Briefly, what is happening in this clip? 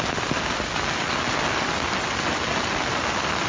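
Heavy typhoon rain pouring down as a steady hiss of rain on surfaces.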